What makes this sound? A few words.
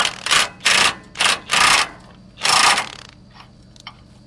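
impact wrench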